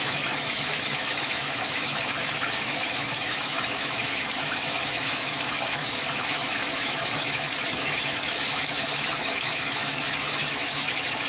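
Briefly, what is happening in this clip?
Water pouring in a steady stream from an open wall-mounted tap: the supply pipe draining out after the tank valve has been shut off.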